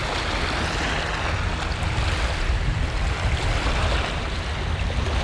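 Small waves washing and fizzing over a shallow rock shelf, with wind rumbling on the microphone.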